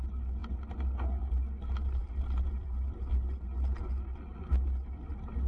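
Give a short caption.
Mountain bike riding fast over a dirt and gravel forest track, heard through an onboard camera: a loud, steady low rumble of wind buffeting and tyre noise, with scattered short clicks and rattles from the bike and stones.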